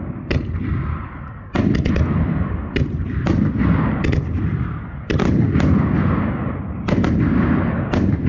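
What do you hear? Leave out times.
Consumer firework cakes firing in a finale.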